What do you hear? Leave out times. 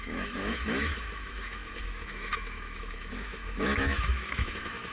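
Dirt bike engine running at low speed along a rough trail, with clatter and knocks from the bike over the ground.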